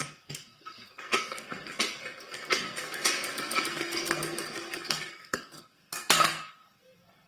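Domestic sewing machine stitching through a strip of cloth: a fast, even clatter of the needle starting about a second in and stopping about five seconds in. A short, loud burst of noise follows near the end.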